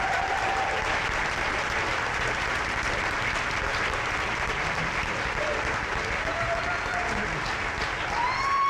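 Audience applauding steadily in a large hall, with a few long, high whoops from the crowd, the loudest near the end.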